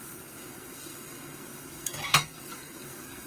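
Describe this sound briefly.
Tomato broth boiling hard in a stainless-steel pot on a gas stove: a steady bubbling rumble, with a few sharp knocks here and there.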